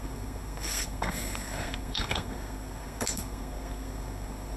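A few sharp clicks from computer input, two close together a little past one and a half seconds in and another about three seconds in, after a soft rustle, over a faint steady hum.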